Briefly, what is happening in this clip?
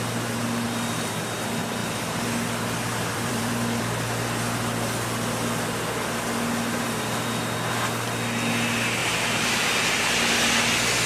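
0-4-0 steam tank locomotive crossing a trestle with a steady low running sound and a faint regular beat.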